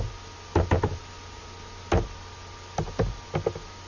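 Computer keyboard being typed on slowly, one key at a time: about ten separate, unevenly spaced keystrokes, the loudest a little after two seconds in.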